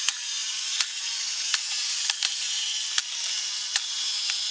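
Wind-up spring mechanism of a plastic Buzz Lightyear candy dispenser toy running after its button is pressed: a steady high whirr with a sharp click about every half to one second as it dispenses Nerds candy.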